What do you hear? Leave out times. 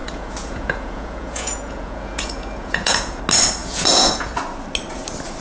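Utensil and glass clinking as grated carrot salad is packed into a small glass Weck jar.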